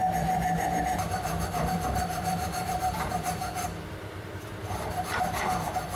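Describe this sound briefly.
A thin steel blade scraping rust and dirt out of the threads of a corroded mortar barrel's joint, in quick back-and-forth strokes.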